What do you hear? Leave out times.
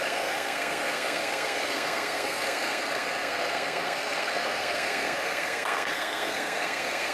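Handheld gas torch burning steadily with an even hiss as its flame heats the solder on a metal lantern fuel font.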